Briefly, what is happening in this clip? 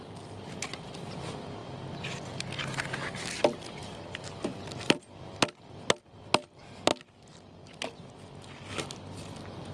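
Hatchet chopping dead, weathered logs.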